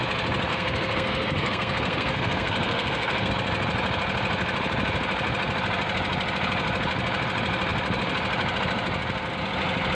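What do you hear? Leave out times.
Small wooden boat's engine running steadily under way, a fast, even knocking beat.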